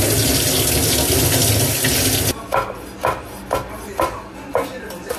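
Kitchen tap running as chili peppers are rinsed under it into a stainless steel sink, cutting off suddenly about halfway through. Then a knife chopping a red chili on a wooden cutting board: five sharp chops, about two a second.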